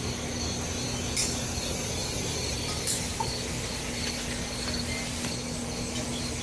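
Outdoor ambience of insects chirring in a fast, even, high pulse over a low steady hum, with three short sharp clicks, one near the start, one about a second in and one about two and a half seconds in.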